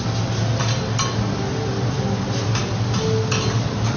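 Metal teppanyaki spatulas clinking and scraping against a steel griddle, with about six sharp clinks spread through and the loudest near the end, over a steady low hum.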